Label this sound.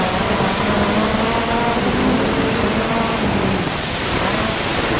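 race car engine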